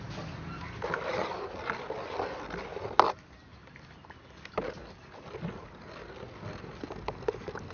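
A metal ladle stirring thick cake batter in an aluminium bowl, with light clinks against the metal in the second half that come more often near the end. A single sharp knock about two and a half seconds in.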